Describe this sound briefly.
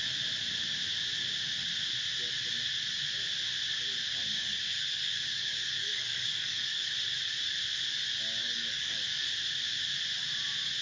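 A steady, unbroken insect chorus, a high drone that does not change, with a faint low murmur and a few faint short chirps beneath it.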